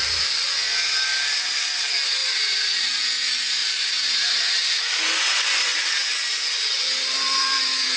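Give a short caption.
Angle grinder grinding the steel of a machete blade clamped in a vise: a steady, harsh hiss with a faint motor whine, broken by a few short pauses.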